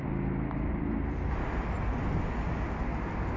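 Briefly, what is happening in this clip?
City street ambience: a steady low rumble of road traffic.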